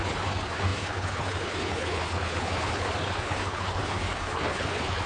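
Water rushing and churning along a fishing boat's hull, over the steady low hum of the boat's engine.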